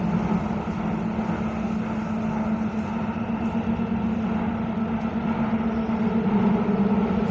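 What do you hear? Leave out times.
Copenhagen Metro train running at speed through a tunnel, heard from inside the car.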